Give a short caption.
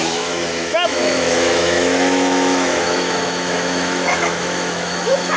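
Upright vacuum cleaner motor running steadily, its hum shifting in pitch a few times, while a baby makes short squeals and coos over it now and then.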